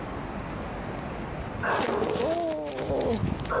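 A dog gives one call about halfway through, starting sharply like a bark and drawing out into a long, wavering cry that falls in pitch.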